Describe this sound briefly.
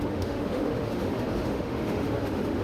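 Boeing 737-800 rolling out on the runway just after touchdown, heard inside the cockpit: a steady, loud rumble and rush of engines, airflow and wheels on the runway.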